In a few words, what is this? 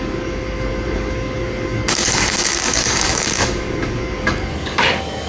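arc welder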